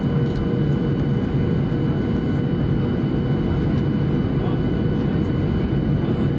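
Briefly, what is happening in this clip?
Steady cabin noise of a Boeing 737-800 in descent on approach: its CFM56-7B turbofan engine running and air rushing past the fuselage, a loud even rumble with a faint steady hum and a thin high whine over it.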